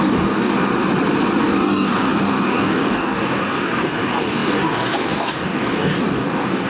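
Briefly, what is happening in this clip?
JCB backhoe loader's diesel engine running steadily as the backhoe arm digs and loads soil.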